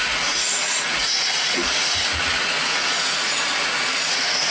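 Small electric wood lathe running while a hand-held chisel cuts a spinning wooden spindle: a steady scraping hiss of wood being shaved, over a low steady hum. A few soft knocks come about two seconds in.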